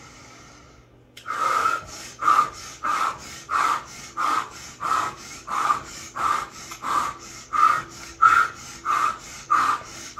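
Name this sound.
breathing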